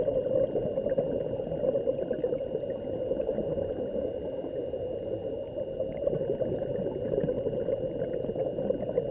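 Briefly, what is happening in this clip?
Steady, muffled rush of water heard through an underwater camera while it is submerged, with a faint steady high-pitched whine above it.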